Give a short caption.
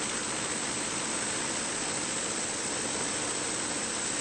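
Portable bandsaw mill's gasoline engine running steadily at speed as the band blade cuts through a white ash log, an even, unbroken noise that cuts in abruptly.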